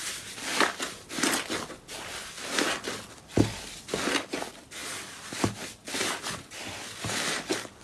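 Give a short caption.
Slime being squeezed and kneaded by hand with a dense sticky crackling.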